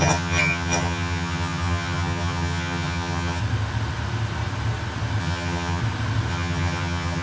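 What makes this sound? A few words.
hum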